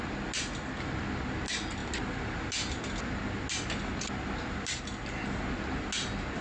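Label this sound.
torque wrench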